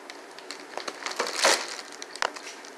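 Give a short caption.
Watermelon juice poured over ice into a glass: uneven splashing of liquid.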